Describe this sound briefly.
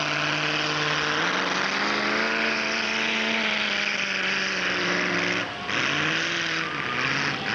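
Modified four-wheel-drive mud-run truck engines revving hard through a mud pit, the pitch climbing and falling again and again with the throttle.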